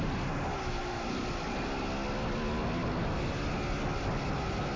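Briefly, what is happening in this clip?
Kawasaki KX250 dirt bike engine running while being ridden, its pitch rising and falling several times as the throttle opens and closes.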